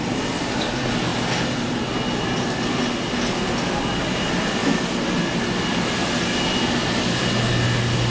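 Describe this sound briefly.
Shopping cart rolling over a hard store floor, its wheels and wire basket rattling steadily.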